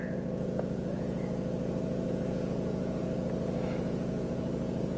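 Steady low hum of a car's engine and running gear heard from inside the cabin.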